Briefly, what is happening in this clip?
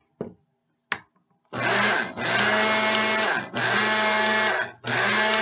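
Small electric blender grinding granulated sugar and cornstarch into powdered sugar. A few light knocks come first.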